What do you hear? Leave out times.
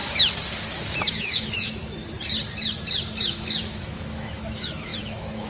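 Birds chirping: quick series of short, high notes, each sliding down in pitch, repeated in rapid groups through most of the clip.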